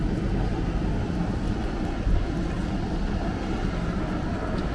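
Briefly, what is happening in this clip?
City street ambience: a steady low rumble of distant traffic and city hum, with no single sound standing out.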